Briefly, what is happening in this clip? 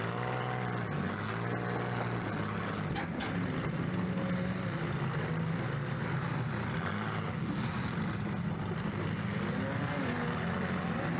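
Demolition-derby Chevrolet Lumina's engine heard from inside the gutted cabin, revving up and falling back again and again as the car manoeuvres.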